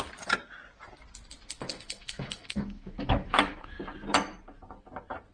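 Irregular clicks, taps and knocks of small objects being handled: a marker pen taken up and a metal hasp set against the steel door of an electrical box. There is a dull thump about three seconds in.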